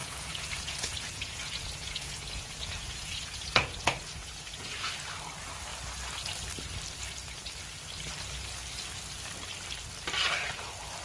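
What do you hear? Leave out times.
Chicken pakora pieces deep-frying in hot oil in a large karahi: a steady sizzle, with a few short scrapes of a perforated metal skimmer turning the pieces.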